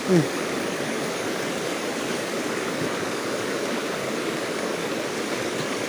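Shallow river rushing over rocks in small rapids, a steady whitewater noise. About half a second in, a brief louder sound falls in pitch.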